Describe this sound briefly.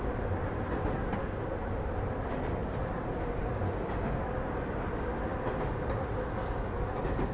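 Kanto Railway KiHa 310 series diesel railcar running, heard from just behind the driver's cab: a steady rumble of engine and wheels with a constant hum.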